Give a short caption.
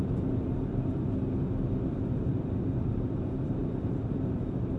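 Steady drone of an Airbus A330-300 airliner in flight, jet engines and airflow heard inside the passenger cabin, with a steady low hum running through it.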